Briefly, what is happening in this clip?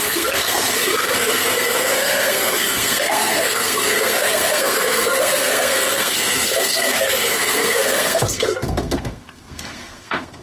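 Bathroom sink tap running cold water that is splashed onto the face to rinse off shaving lather after the final pass.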